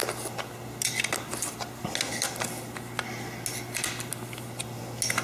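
Irregular light metallic clicks and taps of a small wrench turning the float bowl nut tight on a Tecumseh snowblower carburetor, over a faint steady hum.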